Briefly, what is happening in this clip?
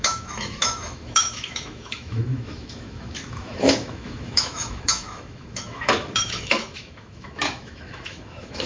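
Metal spoons clinking and scraping against ceramic soup bowls during a meal, in many short, irregular clicks.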